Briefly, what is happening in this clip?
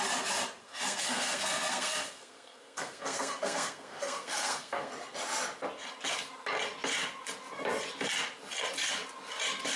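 Hand tools working a wooden axe handle. First come spaced scraping strokes of a drawknife shaving the stick.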